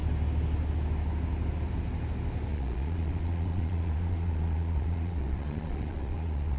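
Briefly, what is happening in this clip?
Marine diesel engine running steadily, a low even drone.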